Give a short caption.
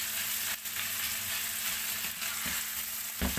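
Minced beef sizzling steadily in hot oil in a nonstick wok.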